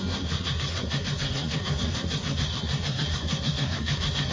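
Škoda 120's four-cylinder engine being cranked by its starter motor with the choke pulled, a steady rhythmic churning that does not catch. It is a cold start that fails, which the owner puts down to fuel not getting through.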